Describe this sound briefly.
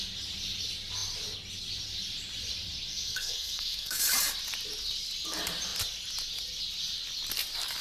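Whole onions dropped one after another into a stainless steel plate, making a few sharp knocks.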